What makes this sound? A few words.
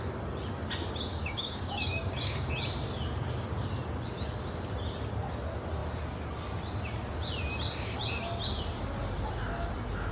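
birds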